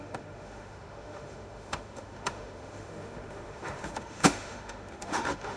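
Hard plastic clicks and knocks as the parts of an LG Kompressor canister vacuum cleaner, its filter and dust container, are set down and unlatched, with one louder clack about four seconds in.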